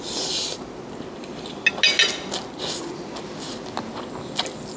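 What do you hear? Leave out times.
A person eating fried instant noodles, slurping strands in and chewing with wet mouth noises.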